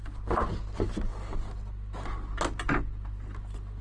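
Kraft cardstock sheets being handled and laid onto a plastic Vaessen Creative Score Easy scoring board. A few short taps and rustles are heard: the loudest about half a second in, a lighter one near one second, and a pair close together near three seconds.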